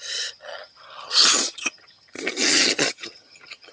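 Close-miked eating of a fried pig's foot with rice: wet chewing clicks and lip smacks, with three loud breathy rushes of air through the mouth, each lasting about half a second.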